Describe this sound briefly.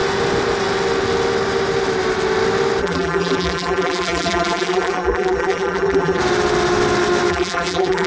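Brushless electric motors and propellers of a small FPV racing drone whining in flight, recorded by the drone's own onboard camera.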